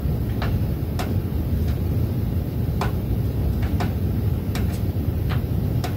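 Metal ductwork ticking: sharp, irregularly spaced ticks, roughly one or two a second, over a steady low rumble.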